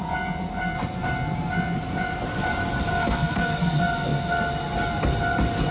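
Level-crossing warning bell ringing in a steady repeating pattern while a Hiroden low-floor articulated tram rumbles past close by. Its wheels clack sharply over rail joints a few times in the second half.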